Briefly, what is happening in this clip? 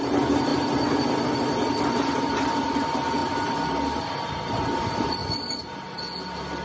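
Metal lathe turning a steel compressor gas-jacket sleeve, the spindle and gears running steadily while the cutting tool shears off long curling chips. High-pitched squealing tones from the cut come and go.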